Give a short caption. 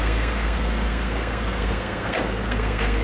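Hydraulic crawler excavators digging, the nearest a Volvo EC210D: diesel engine running steadily under load as the boom and bucket work, with a few sharp clanks.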